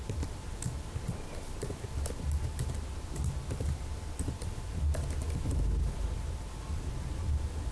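Computer keyboard typing: irregular keystroke clicks over a low steady hum.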